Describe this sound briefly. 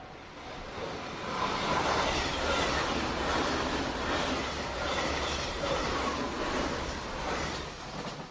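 JR Shikoku 8000 series electric train passing at speed on wet track. It rises to a loud rush with rhythmic wheel clacks over the rail joints.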